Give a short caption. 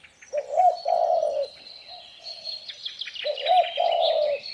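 Wild birds calling.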